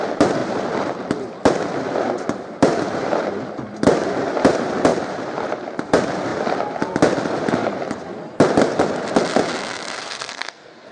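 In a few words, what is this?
fireworks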